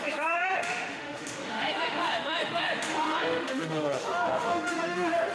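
Voices talking in a large indoor hall, overlapping and echoing, with a few short knocks.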